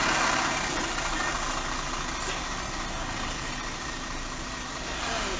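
Steady engine idle of a vehicle stopped in traffic, under road noise from a car driving past close by at the start and a motorcycle passing near the end.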